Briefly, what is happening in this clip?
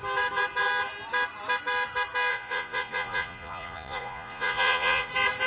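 Car horns honking from passing vehicles.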